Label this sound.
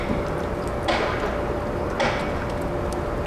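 metal striking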